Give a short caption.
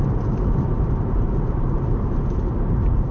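Steady road noise inside the cabin of a Tesla electric car driving at speed on a wet road: tyre and wind noise with no engine sound, and a few faint ticks.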